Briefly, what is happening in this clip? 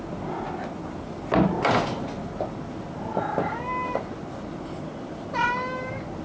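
Maine Coon kittens mewing during rough play.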